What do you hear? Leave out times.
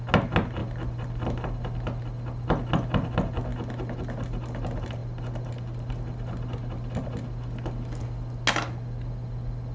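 A plastic pry tool scraping and clicking against a laptop screen's bezel strip on a wooden bench, in short irregular bursts of small clicks.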